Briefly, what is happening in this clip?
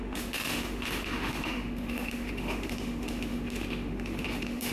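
Clear plastic packaging around a rubber mudflap being picked up and handled, crinkling and crackling.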